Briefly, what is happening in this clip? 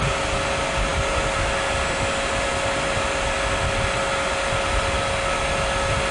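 Kilman diamond wire saw cutting concrete, its hydraulic power unit's electric motor and pump running as a steady mechanical noise with a held tone.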